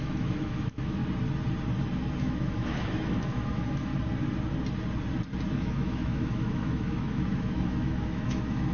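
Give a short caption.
Vegetables sizzling on a hot grill grate over a steady, fan-like mechanical hum, with a few sharp clicks of metal tongs against the grate as the pieces are turned.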